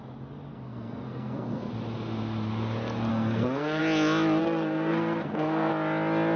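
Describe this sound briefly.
Rally cars at full throttle on a gravel stage, engines at high revs with loose gravel hissing under the tyres.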